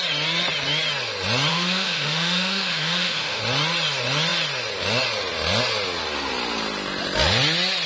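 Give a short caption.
Stihl MS 660 two-stroke chainsaw running near full throttle as it cuts through a felled trembesi (rain tree) trunk.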